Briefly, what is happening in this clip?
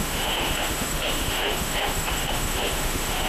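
Hairbrush strokes through thick natural hair.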